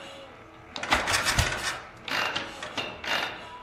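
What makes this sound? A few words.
motorcycle kick starter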